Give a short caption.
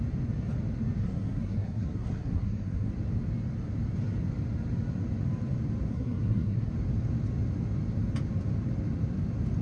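Cabin rumble of an Airbus A330-900neo airliner on final approach.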